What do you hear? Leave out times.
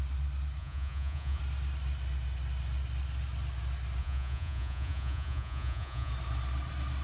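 Supercharged Ford 302 (5.0 L) small-block V8 idling steadily with a deep, even rumble.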